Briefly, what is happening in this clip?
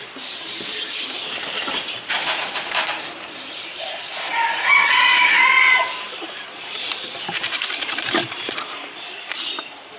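Red squirrels feeding on seed mix and scrambling over wooden stumps and branches: scattered clicks, scratches and patters.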